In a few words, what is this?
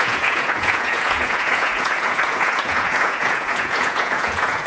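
applause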